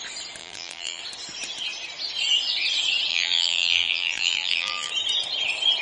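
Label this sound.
birds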